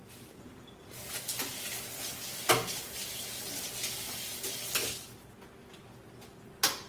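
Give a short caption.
Kitchen sink tap running in two spells, water splashing into the basin, with a few sharp knocks against the sink.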